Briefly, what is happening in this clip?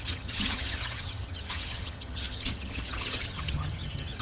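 Water being scooped from an irrigation ditch with a long-handled scoop and thrown onto garden plants, splashing a few times. Small birds chirp throughout, over a steady low rumble.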